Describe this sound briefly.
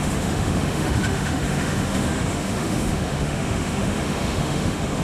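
Diesel engines of a truck-mounted crane and mini excavator running: a steady low rumble.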